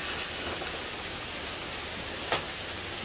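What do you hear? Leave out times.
Rain falling steadily as an even hiss, with two sharp taps of drops on a hard surface.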